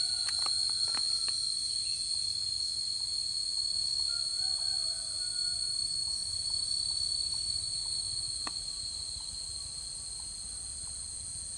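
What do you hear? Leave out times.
Steady, high-pitched drone of a chorus of insects, unbroken throughout.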